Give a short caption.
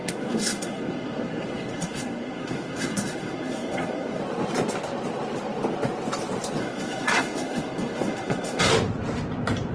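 Handling noises at a table saw crosscut sled, the saw not running: a stop block sliding and scraping along the fence's metal measuring track.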